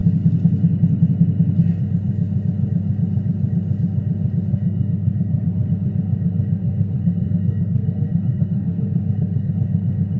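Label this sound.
potter's wheel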